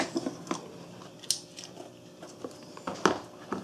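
Scattered light taps and clicks of hands handling a smartphone and its cardboard retail box on a countertop as the phone is lifted out.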